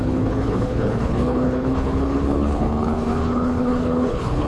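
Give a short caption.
Suzuki V-Strom 250 motorcycle engine pulling under acceleration.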